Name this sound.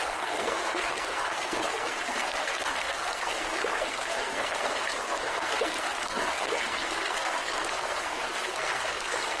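river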